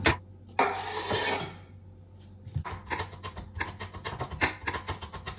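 Chef's knife mincing red onion on a wooden cutting board. A sharp knock just after the start is followed by the blade scraping across the board, then quick, light chops from about three seconds in.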